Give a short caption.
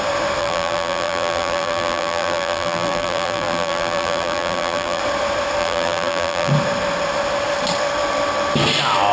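Small electric wort pump running with a steady hum while it pumps wort through a plate chiller.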